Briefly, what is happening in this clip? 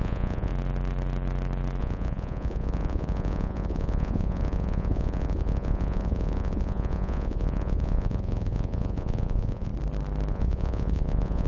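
Two Alpine Type-R 12-inch subwoofers in a ported enclosure tuned to 32 Hz, playing deep bass loud at high excursion.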